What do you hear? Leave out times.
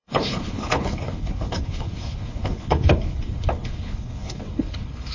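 Steel box-end wrenches clinking and scraping against the rusty bolt and nut of a truck's shock absorber mount as they are fitted on. There are irregular sharp clicks throughout.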